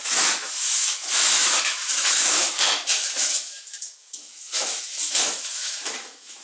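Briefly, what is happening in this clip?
Cardboard shipping box scraping and rustling as it is pulled off a moulded hard-shell guitar case.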